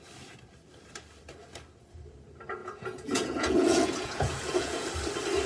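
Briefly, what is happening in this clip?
Toilet flushing.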